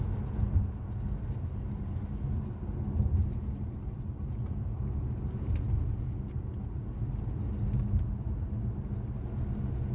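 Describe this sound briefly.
Steady road and engine noise of a car driving, heard from inside the cabin: a continuous low rumble with a steady hum.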